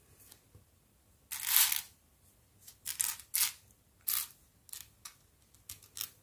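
Tiny plastic mini building bricks clicking and rattling as they are pressed together and picked from a loose pile. It is a string of short clicks and scrapes, the longest and loudest about one and a half seconds in.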